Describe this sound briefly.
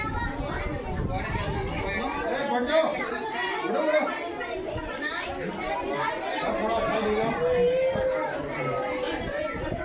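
Crowd chatter: many voices talking over one another in a room, with no single clear speaker.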